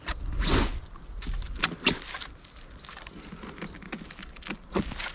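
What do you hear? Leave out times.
Footsteps scuffing over the ground at a walking pace, with a small bird giving short high chirps in runs of several notes in the background.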